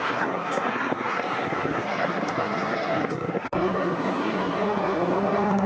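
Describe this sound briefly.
Car cruising at speed on an open highway: steady tyre, road and wind noise.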